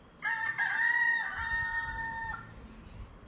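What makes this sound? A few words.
rooster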